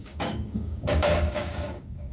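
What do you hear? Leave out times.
Removable spring-steel print sheet of a Prusa 3D printer and the printed plastic rings being handled: a string of irregular clacks, knocks and snaps as the sheet is lifted off the magnetic bed and flexed to free the parts.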